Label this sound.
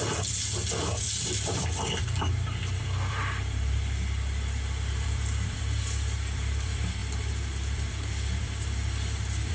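grinding stone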